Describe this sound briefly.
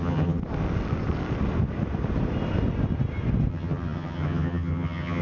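Wind buffeting the microphone over the rumble of road traffic.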